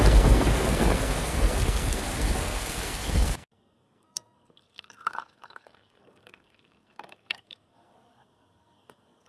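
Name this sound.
thunderstorm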